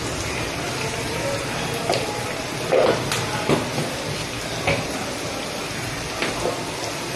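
Chopped green capsicum frying in oil in a pan, with a steady sizzle and a handful of short sharp clicks or pops, the loudest about two and a half seconds in.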